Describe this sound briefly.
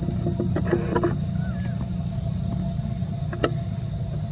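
Steady high-pitched insect drone over a low rumble.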